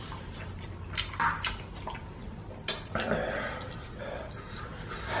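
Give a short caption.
Eating sounds from chicken wings being chewed and pulled apart by hand: wet mouth clicks and lip smacks, with scattered sharp clicks and a few short rustling or breathy sounds.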